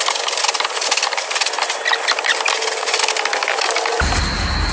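Irregular crackling and rustling of footsteps on dry straw. About four seconds in, a steady low hum comes in.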